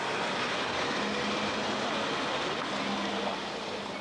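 A motor vehicle passing on the road: a rush of engine and tyre noise that swells over the first second, holds, and eases near the end.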